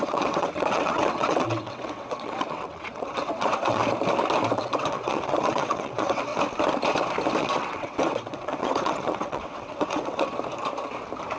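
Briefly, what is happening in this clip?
A bicycle rattling and clicking as it rolls slowly over rough ground: a fast, dense mechanical clatter that keeps going.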